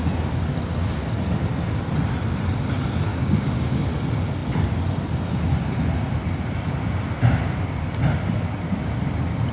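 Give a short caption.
Freight train of autorack cars rolling past, a steady low rumble of wheels on rail.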